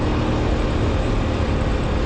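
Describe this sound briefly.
Motorcycle engine running steadily while riding along a road, with a constant rush of wind over the microphone.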